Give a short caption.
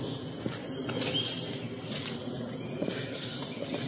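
Steady high-pitched chorus of insects, with a few faint taps.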